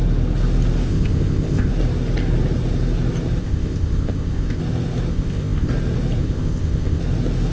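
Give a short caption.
Steady low room hum.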